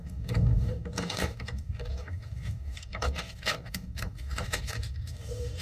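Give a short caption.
Scattered light clicks and taps of fingers handling and pressing a plastic cover back into place over the AP board of a Bambu P1P 3D printer.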